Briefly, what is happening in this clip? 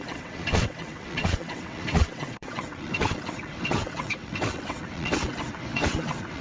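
Paper cup forming machine running.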